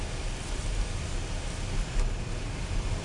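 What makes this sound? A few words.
car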